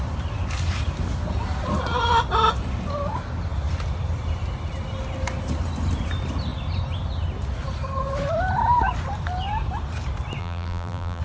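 Chickens clucking: one call about two seconds in and a rising call about eight and a half seconds in.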